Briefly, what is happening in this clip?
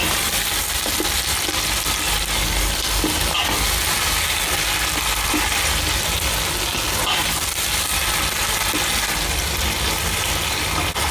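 Onion, garlic-paste and spice masala sizzling steadily in hot oil in a pot, with tomatoes and green chillies just added.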